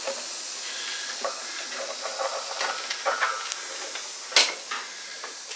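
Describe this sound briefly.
Brass PEX adapter being threaded by hand onto a thread-seal-taped pipe nipple: faint rubbing and small metal clicks and ticks.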